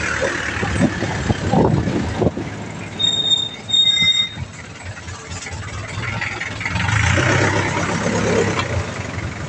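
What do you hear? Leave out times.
Street traffic heard while riding: wind buffeting the microphone and the engines of passing vehicles.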